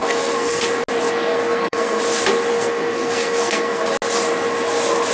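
Steady electrical hum and hiss with a constant mid-pitched whine, cut by brief dropouts about three times.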